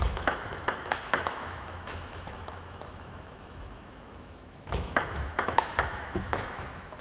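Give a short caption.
Table tennis ball clicking back and forth: sharp hits of the ball on the paddle and bounces on the table, in quick clusters of a few strokes each.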